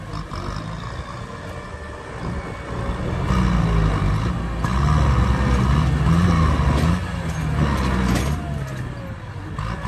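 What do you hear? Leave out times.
Diesel engines of two Kubota tractors, an M7040 and an M8540, labouring under heavy load as their front blades push against a hard termite mound.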